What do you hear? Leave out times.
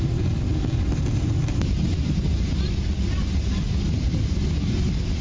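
Airliner cabin noise during the climb after takeoff: the loud, steady low rumble of the jet engines and rushing air, heard from a window seat inside the cabin.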